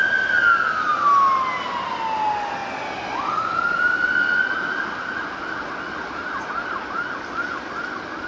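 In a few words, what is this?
siren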